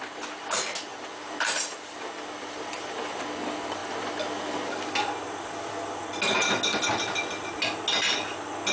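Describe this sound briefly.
Samsung WF8804RPA front-loading washing machine in its main wash, the drum turning a lightweight jacket through the water. A steady hum runs under irregular sharp metallic clinks and clanks as the load tumbles against the drum.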